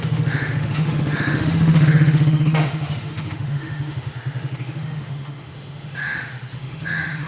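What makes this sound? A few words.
engine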